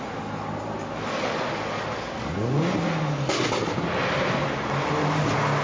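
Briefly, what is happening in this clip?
Car engines revving hard and accelerating away several times, each run a rising engine note, over the rough noise of tyres spinning and skidding.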